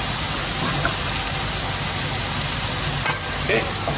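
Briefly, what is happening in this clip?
Wire whisk stirring a thick flour-and-butter roux in a frying pan as chicken stock is worked in a little at a time, over a steady sizzle of chicken frying in pans on the stove.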